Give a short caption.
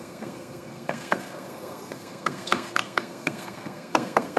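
Shoemaker's hammer tapping tacks through a leather boot upper into the insole while it is held stretched over the last with lasting pliers. The taps come in short, quick runs with pauses between.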